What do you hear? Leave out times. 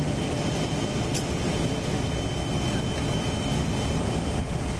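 Cabin noise of a Bombardier CRJ900 at high power on the runway: the rear-mounted turbofan engines whine.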